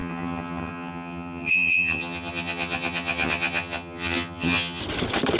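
A moped engine running steadily, then cutting out about one and a half seconds in. Two short high beeps follow, then rapid, even ticking at about eight ticks a second.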